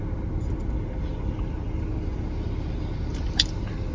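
Steady low rumble inside a car's cabin, with a couple of faint clicks.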